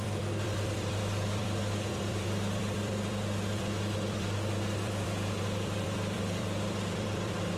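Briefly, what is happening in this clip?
Wood-Mizer portable band sawmill running steadily at a constant pitch, its band blade sawing lengthwise through a log in one continuous pass.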